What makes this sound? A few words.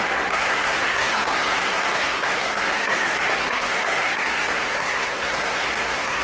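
applause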